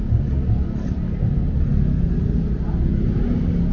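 Steady low rumble of street ambience, like nearby traffic or an idling engine, with faint voices in the background.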